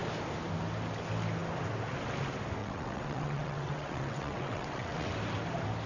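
Churning, rushing water of a fast-current wave river around the rider, heard as a steady wash of noise with a low hum underneath.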